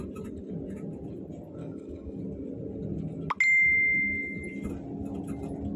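Karosa C935E bus running along the road, a steady low engine and road rumble heard from inside the passenger cabin. About three and a half seconds in, a single loud bell-like ding rings out and dies away over about a second.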